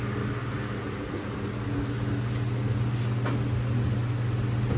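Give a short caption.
Steady low hum and rushing air of ventilation fans.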